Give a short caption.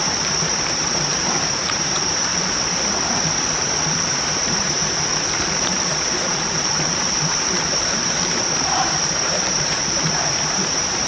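Steady, high-pitched insect chorus of the tropical forest, one unbroken drone over a constant hiss.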